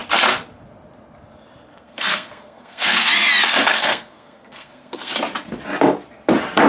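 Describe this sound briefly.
Cordless drill-driver driving screws into timber in two runs.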